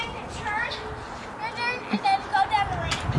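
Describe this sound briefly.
A kick scooter rolling across a concrete driveway.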